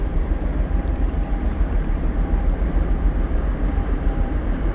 Rhein river, Niehl, Köln - freighter moving upstream
cargo ship is moving upstream on the river Rhein.
(Sony PCM D50, DPA4060)
Cologne, Germany, July 2013